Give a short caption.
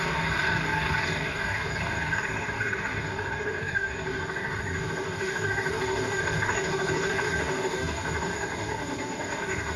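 The 24 V DC motor of a BY-10 welding positioner is running and turning the table, with a whine that changes as the speed knob is turned.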